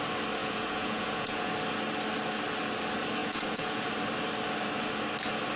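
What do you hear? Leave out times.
Flush side cutters snipping the soldered wire leads of through-hole components on a circuit board: about a dozen sharp clicks at irregular intervals, some in quick pairs or threes, over a steady background hum.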